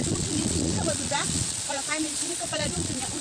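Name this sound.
speech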